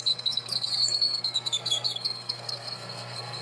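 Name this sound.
lathe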